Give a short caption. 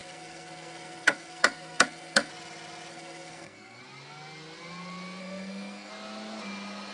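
A machine engine revving up and down several times, with sharp hammer blows on timber.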